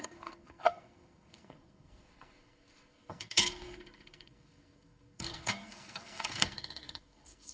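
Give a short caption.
Sharp clicks and knocks of kitchen things being handled and set down on a counter.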